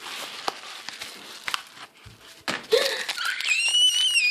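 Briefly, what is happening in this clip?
Paper and plastic packaging rustling and crinkling as a mailer is torn open and a zip bag of tongue rings pulled out.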